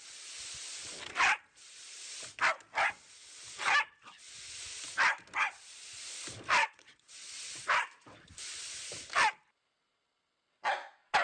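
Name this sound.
dog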